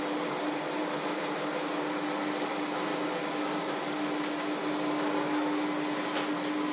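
Electric hand mixer running steadily in a bowl, a constant motor hum, with a couple of faint clicks near the end.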